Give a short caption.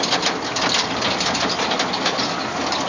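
Small open-car tourist train rattling and clattering along its track, with a steady run of clicks and knocks from the cars and wheels over the engine's running.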